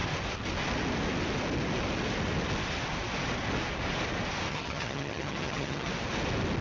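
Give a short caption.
Steady wind rush buffeting the microphone of a motorcycle riding along at road speed, with the road and bike noise blended into it.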